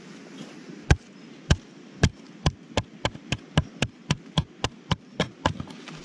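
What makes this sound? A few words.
chopping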